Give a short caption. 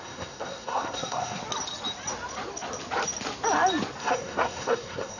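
Dogs from a large group giving short whines and yips.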